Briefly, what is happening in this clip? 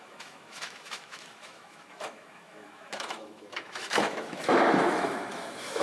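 Wooden parts of a chain-reaction machine knocking and clattering as it is handled.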